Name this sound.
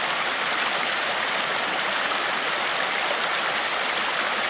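river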